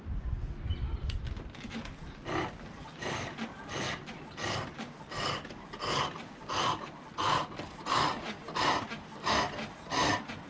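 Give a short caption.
Turning tool cutting silver birch on a foot-powered pole lathe.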